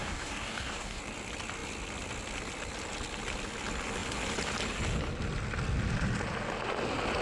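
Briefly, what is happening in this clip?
Mountain bike tyres rolling over a gravel forest track: a steady crunching hiss with many small clicks of grit and stones.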